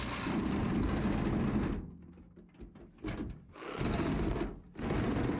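Cordless power saw cutting in bursts: a long run, then three shorter ones. It falls silent shortly before the end, its battery gone flat.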